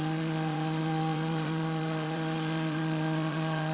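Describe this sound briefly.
Woodworking power tools running on the wooden spar of a sailboat boom, in a string of short segments. Each cut brings a steady motor whine at a new pitch, with the noise of the tool on wood.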